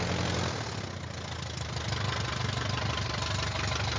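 The small piston engine of a Baby Great Lakes biplane is running near idle with its propeller turning, just after an ether-assisted hand-prop start on its first run in about 27 years. Its note drops about a second in and turns more uneven, then holds.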